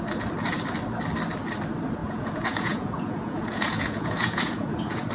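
X-Man Tornado V3 M magnetic 3x3 speedcube being turned at speed in a solve: rapid, irregular flurries of plastic clicks and clacks as the layers snap round.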